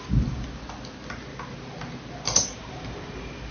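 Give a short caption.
A few faint, scattered clicks of a computer mouse and keyboard.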